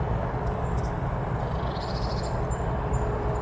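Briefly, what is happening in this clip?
Steady low outdoor background rumble.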